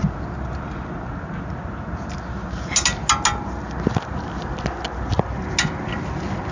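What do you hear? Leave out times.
A few scattered light metallic clicks from a ratchet handle on a track rod end nut, over a faint steady background.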